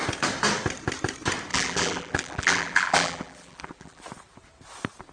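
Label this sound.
handling noise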